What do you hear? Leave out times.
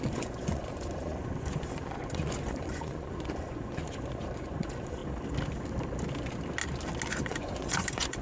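Mitsubishi Pajero Mk2 off-roader running slowly over a rocky dirt track, heard from inside the cab.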